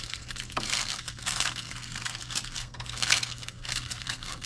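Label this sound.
paper wrapper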